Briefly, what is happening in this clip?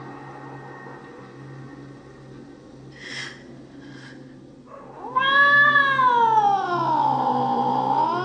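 A cat's long yowl.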